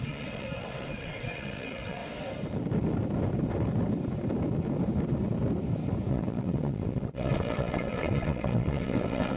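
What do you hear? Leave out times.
Voices of people chatting on a station platform.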